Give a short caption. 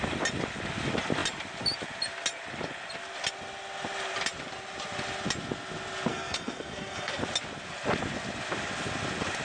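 Diesel engine of a Yanmar mini excavator running as it digs, with frequent sharp knocks and clinks of spades and the bucket striking stony soil.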